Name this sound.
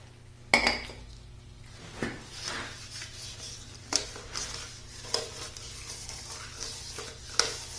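aerosol spray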